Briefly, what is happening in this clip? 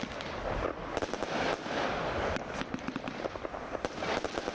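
Aerial fireworks going off in quick succession: many sharp bangs over a continuous crackle of bursting shells, with no pause.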